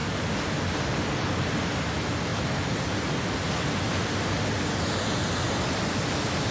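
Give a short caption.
Loud, steady roar of a muddy flash-flood torrent rushing down a hillside, an unbroken wash of water noise.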